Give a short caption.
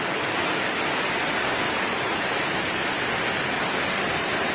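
Heavy hail falling steadily, a dense hiss of hailstones striking a lawn and paved ground.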